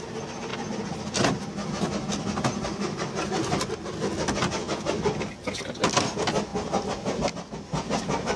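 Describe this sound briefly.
Clicks, knocks and clatter of metal parts being handled while a vacuum-tube military frequency meter's steel chassis is taken apart. Under them runs the steady noise of woodworking machinery.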